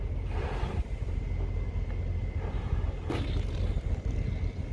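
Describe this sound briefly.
A large balloon being blown up by mouth.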